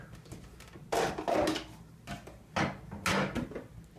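Removable plastic parts of a Cuisinart drip coffee maker being taken out and handled: four short knocks and clunks spread over a few seconds, the loudest near the end.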